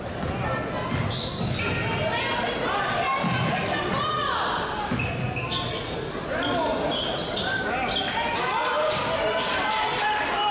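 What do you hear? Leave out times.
Basketball game in a gymnasium: a ball dribbling on the hardwood court, with short sneaker squeaks and the voices of players and crowd echoing through the hall.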